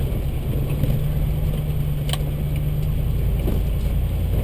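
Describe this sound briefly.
Ford Raptor pickup's engine and tyre noise heard from inside the cab on a rough dirt trail, the engine note rising and falling with the throttle.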